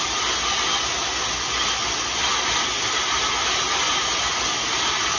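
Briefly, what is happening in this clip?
Cervelo road bike's tyres spinning on InsideRide rollers under steady pedalling: an even, unbroken whirring hiss.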